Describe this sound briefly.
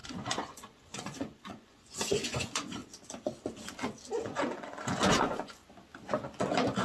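Thin clear plastic blister packaging crackling and crinkling as it is pried apart and pulled off by hand, in irregular bursts with sharp snaps and scrapes.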